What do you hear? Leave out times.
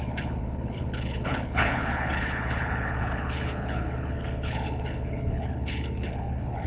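Kintetsu 8400-series electric train standing at the platform at departure.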